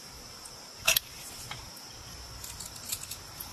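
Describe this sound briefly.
Whittling knife, made from a boning knife, slicing shavings from an eastern white pine carving: short crisp cuts at irregular intervals, sometimes several in quick succession.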